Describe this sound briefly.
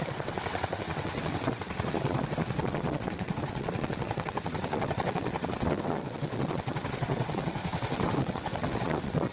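Boeing CH-47 Chinook tandem-rotor helicopter flying at low level.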